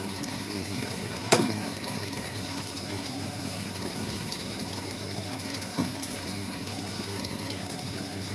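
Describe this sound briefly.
Seafood paella simmering faintly in its pan, a low steady bubbling hiss. A few short clicks stand out here and there, typical of shells being set into the rice.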